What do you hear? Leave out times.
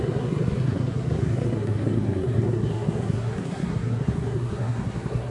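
Busy road traffic: the steady engine rumble of cars and motorbikes.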